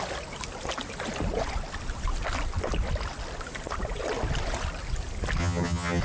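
Kayak paddles dipping and splashing, with water slapping against the hull. Wind buffets the microphone, growing stronger about one and a half seconds in and again near the end.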